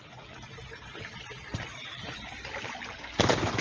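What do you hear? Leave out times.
Small birds chirping over a faint trickle of water.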